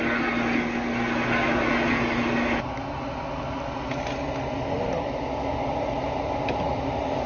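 Steady mechanical hum and whir with a constant low tone, changing abruptly to a different steady hum about two and a half seconds in.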